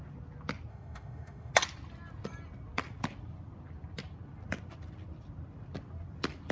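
Softball bat striking softballs in a batting drill: a series of sharp, short cracks, one every second or so, the loudest about one and a half seconds in, with fainter knocks between them, over a low steady rumble.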